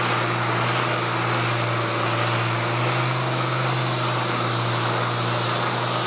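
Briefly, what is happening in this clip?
A 6-inch random orbital air sander runs continuously, sanding a solid surface countertop: a steady hiss with a low hum that shifts up and down in pitch a few times.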